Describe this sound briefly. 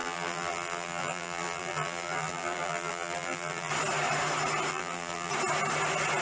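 Electric heat gun running steadily, a low motor hum under a rush of blown hot air.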